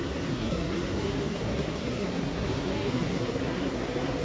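Ocean surf from a hurricane swell breaking and washing through the shallows: a steady rush of noise, heaviest in the low end.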